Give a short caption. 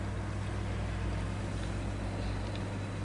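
Rex RL12X front-loading washing machine running its wool wash at 40°C: the drum turning with water sloshing over a steady low hum.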